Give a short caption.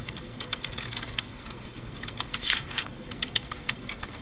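Typing on a computer keyboard: quick, irregular keystrokes going on without a break, a few louder clacks among them, over a steady low hum.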